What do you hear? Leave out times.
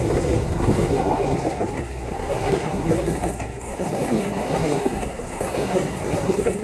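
Lodaya passenger train's carriages passing at speed directly over a camera lying between the rails.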